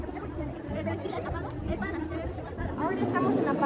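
Voices chattering at a busy market stall, with a woman starting to speak close by near the end.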